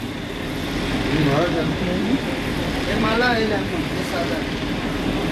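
Indistinct voices talking at a distance, over a steady hum of shop and street noise.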